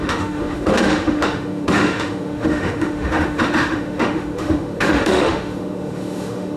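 A blender jar being handled and set onto its motor base: about six separate hard knocks and clunks spread over several seconds, two of them close together near the end.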